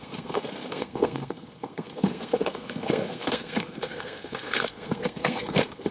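Hands scratching and tearing at packing tape on a cardboard shipping box: irregular crinkling and sharp scraping clicks.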